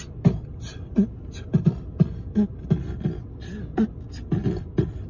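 A person beatboxing: an even rhythm of mouth-made kick-drum thumps and snare-like clicks, a few strokes a second.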